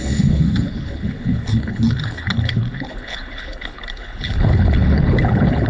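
Scuba diver's exhaled bubbles rumbling from the regulator, heard underwater: one long exhalation, a quieter pause of about a second and a half for the in-breath, then a second exhalation. Faint scattered clicks sound throughout.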